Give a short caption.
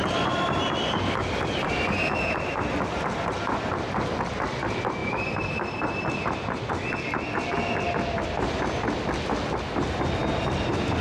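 A trotting horse's hooves striking a wooden sounding board in a quick, even rhythm of sharp clicks. High whistle-like tones come and go over the hoofbeats.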